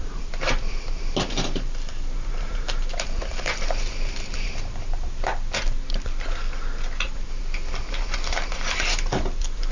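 Hands handling trading-card packaging: scattered light clicks and crinkles of card stock, plastic and a foil pack wrapper, over a faint steady low hum.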